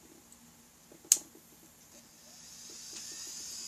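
A 20 GB Maxtor hard drive spinning up on power alone: a sharp click about a second in as its power connector is pushed home, then a faint high whine that rises in pitch and grows louder from about two and a half seconds in as the spindle motor comes up to speed.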